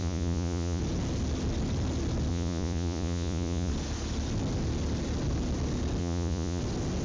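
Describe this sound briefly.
Go-kart engine running at racing speed, heard from a microphone mounted on the kart, loud and steady with no let-up.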